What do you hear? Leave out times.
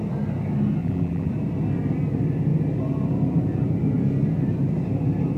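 Fendt 718 tractor's diesel engine running steadily, heard from inside the cab as a low, even drone while the tractor pulls a Pöttinger 1252C rotary rake.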